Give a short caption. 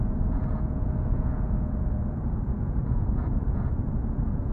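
A car's engine and tyre rumble heard from inside its cabin while driving.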